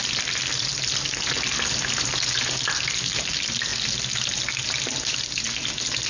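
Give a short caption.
Egg-battered hake fillets shallow-frying in hot oil in a frying pan, a steady crackling sizzle.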